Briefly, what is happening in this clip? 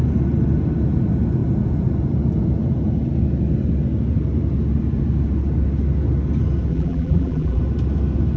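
Airliner cabin noise: a steady, loud low rumble of jet engines and airflow heard from inside the passenger cabin.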